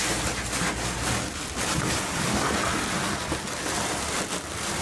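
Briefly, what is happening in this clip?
A puppy panting, with the crinkle of a thin plastic bag it is nosing at.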